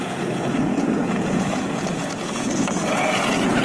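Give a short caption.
RC rock crawler's electric motor and gear drivetrain whining steadily while it crawls, its tires grinding and scraping over rock.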